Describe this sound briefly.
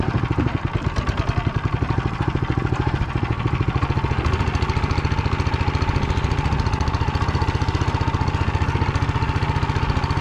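Walk-behind tractor's engine running steadily under load as the machine drives along, with a fast, even firing rhythm. The engine is warm, but the cold transmission turns hard and loads it.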